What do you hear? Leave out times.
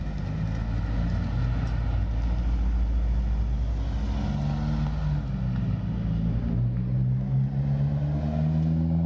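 Cars pulling away one after another, their engines and exhausts running loud.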